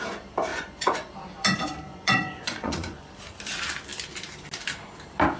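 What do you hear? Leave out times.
A knife scraping and tapping chopped onion off a wooden cutting board into a frying pan: a string of knocks and scrapes.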